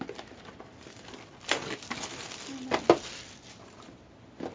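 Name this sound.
shrink wrap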